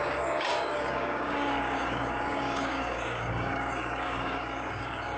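Excavator engine running steadily with a low, even hum. A single sharp click sounds about half a second in.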